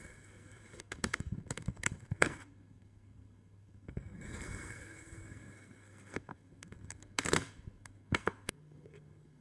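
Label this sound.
kinetic sand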